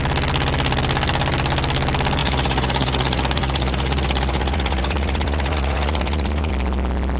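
Boat engine running steadily at an even speed, with a loud, constant low drone and fast regular firing.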